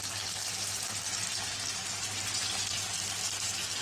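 Chopped tomatoes frying in oil in a pan: a steady sizzle with fine crackles, over a low steady hum.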